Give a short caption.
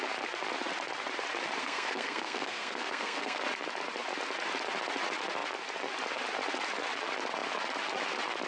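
Steady rain falling, a dense, unbroken patter of drops.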